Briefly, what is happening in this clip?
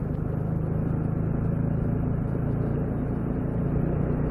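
Piaggio MP3 LT 500 three-wheeled scooter's single-cylinder engine running at a steady cruise while riding: a low, even hum with road and wind noise underneath.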